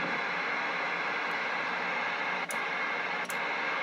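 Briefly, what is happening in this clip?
Steady hiss of static from a Galaxy CB radio's speaker while it receives with no one talking.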